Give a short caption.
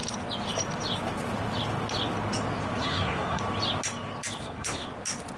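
Flint struck again and again with a hand-forged steel striker made from an old file.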